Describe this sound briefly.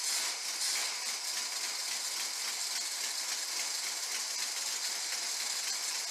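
Pontiac Firebird's carbureted engine running steadily with the air cleaner off, the carburetor open on top.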